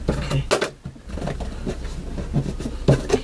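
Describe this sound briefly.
Cardstock of a handmade paper gift box rubbing and scraping under the hands as its flaps are folded and pressed closed, with a few sharp clicks.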